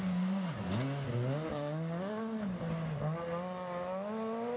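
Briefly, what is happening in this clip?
Rally car engines revved hard, their pitch climbing and dropping again and again through gear changes and lifts off the throttle, with tyres skidding. The sound jumps between several cars at edits.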